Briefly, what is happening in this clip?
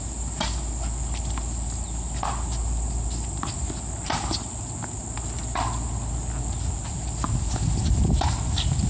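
Tennis ball struck by rackets and bouncing on a hard court during a rally.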